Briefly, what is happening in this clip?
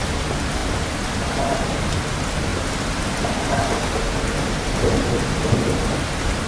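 Steady rain falling.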